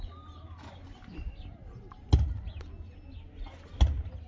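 Birds chirping with a few short calls, and two sharp knocks about a second and a half apart in the second half, the loudest sounds here.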